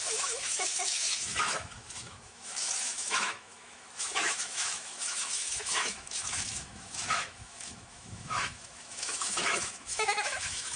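Water from a garden hose spray nozzle hissing and splattering in repeated bursts as a German shepherd bites and snaps at the jet, with the dog's short cries mixed in.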